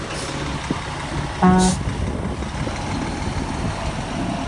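Vehicle engines running with road traffic, a short hiss of an air brake early on, and one short horn toot about one and a half seconds in, the loudest sound.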